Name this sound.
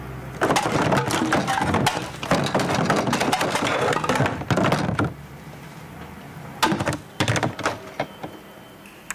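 packaging waste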